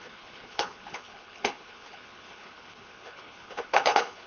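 Sharp plastic clicks from the Nissan Qashqai J10 tailgate handle trim being pressed onto the tailgate by hand: a few single clicks in the first two seconds, then a quick cluster of clicks near the end as its clips snap into place.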